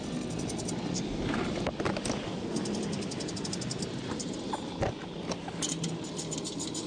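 Metal clinks and knocks as hands and a wrench work the bolted exhaust-pipe flange of the catalytic converter, with sharp knocks about one and a half seconds in and again about four and a half seconds in, and rapid fine clicking near the end. Under it runs a steady low motor hum.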